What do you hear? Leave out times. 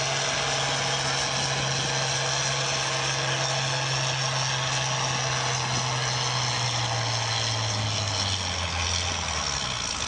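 Turbocharged International Harvester tractor engine pulling a sled under full load.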